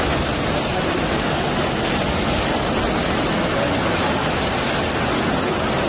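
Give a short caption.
Sea waves washing and breaking over a rocky shore, a steady rush of surf and churning foam.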